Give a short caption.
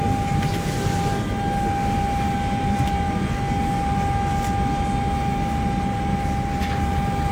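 Steady hum of a parked airliner's onboard systems inside the cabin: a low rumble with one constant high-pitched whine over it.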